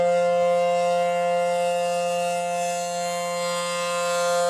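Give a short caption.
ACA Howler outdoor warning siren sounding a steady, unwavering tone with many overtones. Its rotating horn makes the loudness swell and fade slowly.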